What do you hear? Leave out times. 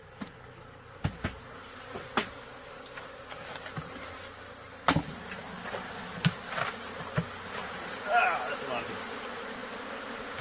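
A large cloud of agitated honeybees buzzing in a steady hum around a hive body they have just been shaken into from a bee vacuum.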